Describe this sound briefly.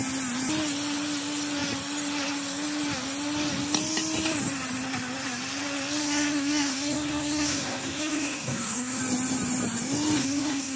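A power tool's electric motor running steadily in several short edited clips, its pitch wavering and dipping as it takes load.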